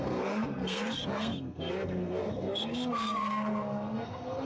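Nissan Skyline GT-R pulling away hard: engine revving high and holding steady, with tyres squealing. Loud throughout.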